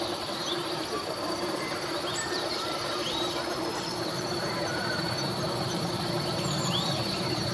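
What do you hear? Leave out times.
Insects chirping and trilling in the background.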